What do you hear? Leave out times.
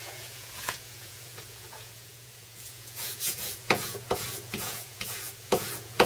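Kanna (Japanese plane) blade being honed on a wet sharpening stone: a steady gritty rubbing as the cutting edge is worked back and forth under the fingers.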